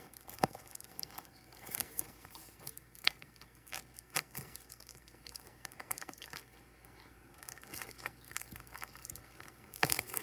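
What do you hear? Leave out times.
Plastic packaging crinkling and tearing as it is worked open by hand, with scattered light clicks and taps of plastic disc cases being handled.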